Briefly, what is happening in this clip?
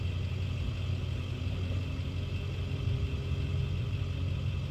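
An engine idling steadily with a low, even rumble.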